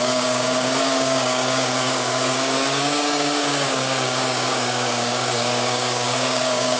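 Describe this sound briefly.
Stihl MS 261 two-stroke chainsaw running steadily under load in a homemade chainsaw mill, ripping a log lengthwise.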